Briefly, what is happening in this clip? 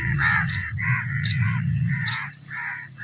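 Crows cawing over and over.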